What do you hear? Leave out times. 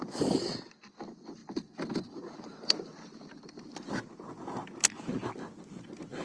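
Irregular clicks, knocks and short scrapes of fishing tackle being handled in a kayak: a baitcasting rod and reel and a swim jig being moved about and cast.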